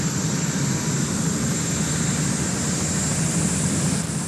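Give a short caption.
Sikorsky VH-3D Sea King helicopter running on the ground with its main rotor turning: a steady, even engine-and-rotor noise with a thin high turbine whine over it.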